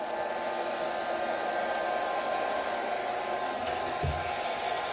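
Robot vacuum cleaner running with a steady motor whir; a single dull bump about four seconds in.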